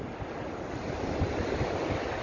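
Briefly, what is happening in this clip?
Small waves of surf washing up on a sandy beach, with wind buffeting the microphone.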